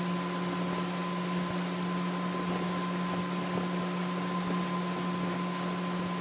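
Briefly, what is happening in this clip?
Tow boat's engine running steadily at speed, a constant drone with a thin steady whine above it, over wind and water rushing past the microphone.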